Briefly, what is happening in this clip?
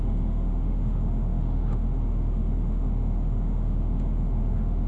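Mini excavator's engine running steadily at a constant speed, with a low hum and some higher hiss at times.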